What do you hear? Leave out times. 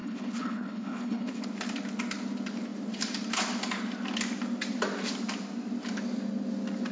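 A plastic vacuum pouch crinkling and clicking as hands arrange it across the seal bar inside a chamber vacuum packing machine.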